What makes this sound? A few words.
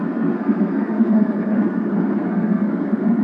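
motorboat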